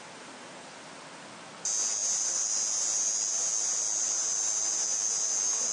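Steady, high-pitched insect chorus that starts abruptly about one and a half seconds in, after a faint hiss.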